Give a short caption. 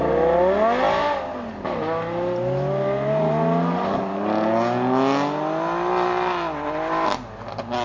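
Lamborghini Gallardo's V10 accelerating hard, its pitch climbing and dropping back with each quick upshift.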